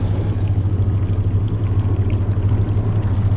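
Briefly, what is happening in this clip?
Boat motor running steadily at low revs, a low humming drone, with water sloshing against the hull.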